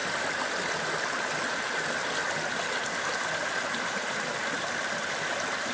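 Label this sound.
river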